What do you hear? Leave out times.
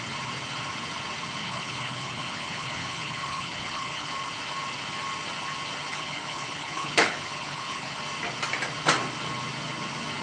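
Stand mixer motor running steadily at low-to-medium speed with a constant whine, whisking egg whites toward the frothy stage for a meringue.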